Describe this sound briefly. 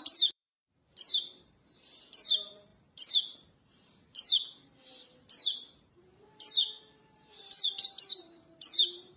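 Young yellow white-eyes (kecial kuning) calling for their parents.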